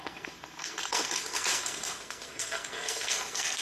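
Paper gift wrapping crinkling and rustling as hands open a present, with a couple of sharper, louder crackles about a second in and again shortly after.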